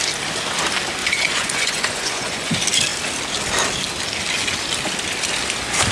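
Slow-moving front of a blocky ʻaʻā lava flow: faint, scattered crackling and clinking as cooling crust breaks and rock blocks shift and tumble.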